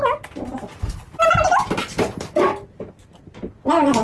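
A small dog, a Pomeranian, whining and yipping in a few short high calls that rise and fall in pitch, with a few light clicks between them.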